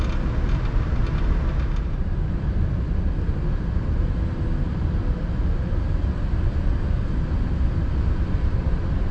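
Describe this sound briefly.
Steady low rumble and hum of the large car ferry Ishikari's engines and machinery, heard inside the ship.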